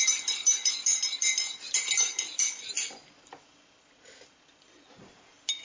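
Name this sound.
spoon in mug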